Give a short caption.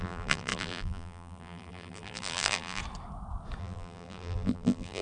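Handling a plastic minnow bucket and bait on the ice.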